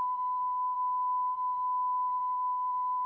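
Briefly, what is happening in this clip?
Steady 1 kHz line-up test tone played with the colour bars, one unbroken beep-like tone at even level, with faint tape hiss underneath.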